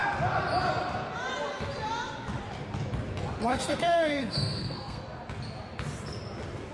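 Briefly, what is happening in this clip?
Basketball bouncing on a hardwood gym floor during play, with spectators shouting indistinctly in a large gym.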